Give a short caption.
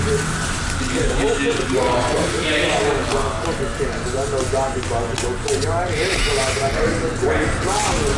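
Soft rustling and sharp little clicks of baseball cards being flipped through by hand, a few snaps standing out now and then, under faint, indistinct background speech.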